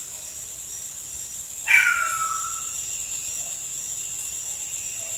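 Night insects, likely crickets, chirring steadily in a high shrill tone, with one louder call about two seconds in that starts high and slides down, held for close to a second.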